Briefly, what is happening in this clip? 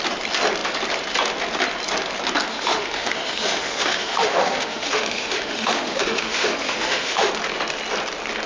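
Packaging-line machinery running: a dense, irregular clatter of sharp clicks over a steady hiss.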